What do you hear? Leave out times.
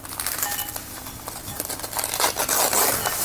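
A cardboard cornstarch box being torn open and a frozen block of cornstarch crumbling out into a bowl.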